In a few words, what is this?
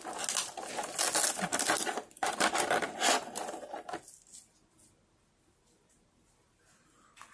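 plastic packaging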